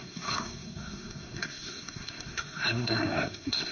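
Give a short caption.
Burgers sizzling on a charcoal grill, with sharp clicks and scrapes of a metal spatula against the grate as patties are lifted off.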